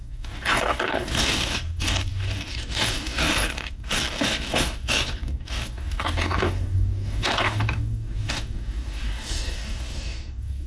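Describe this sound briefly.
Small brass pipe fittings clinking against one another and against an orange plastic parts bin as they are picked through by hand.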